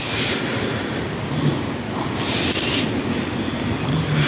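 Kitchen tongs tossing spaghetti with a beef and vegetable stir-fry in a pot: faint, soft, wet squelching and rustling of the food, with a light click or two.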